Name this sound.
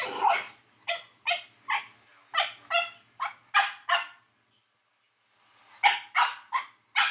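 dog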